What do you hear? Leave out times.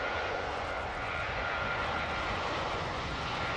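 An Airbus A330-343's two Rolls-Royce Trent 772B-60 turbofans spooling up to takeoff thrust.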